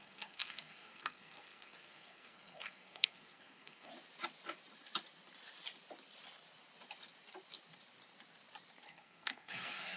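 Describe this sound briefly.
Thin wire being twisted by hand around split-bamboo slats: irregular sharp clicks and taps of wire and bamboo.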